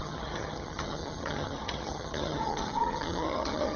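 A child's footsteps on a stage floor: a row of light taps and thuds, about two a second, starting about a second in.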